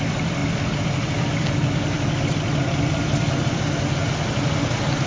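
1984 Buick Regal Limited's engine idling steadily, an even low hum with no revving.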